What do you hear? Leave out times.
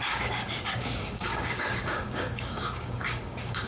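A person slurping noodles.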